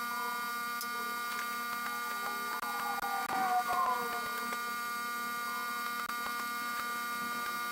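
Low steady electrical hum with a few faint clicks. About three seconds in comes a brief faint squeaking.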